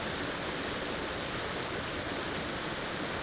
種瓜坑溪, 成功里, Puli Township - Stream sound
Stream sound
Binaural recordings
Sony PCM D100+ Soundman OKM II